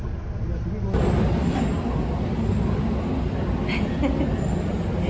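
A steady low background rumble that steps up abruptly, louder and fuller, about half a second in, with a couple of sharp clicks around four seconds.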